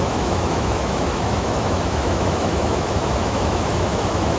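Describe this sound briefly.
Waterfall and river rapids pouring steadily over rocks into a pool: a continuous rush of water at an even level throughout.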